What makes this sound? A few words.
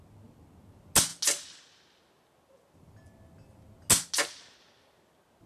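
air rifle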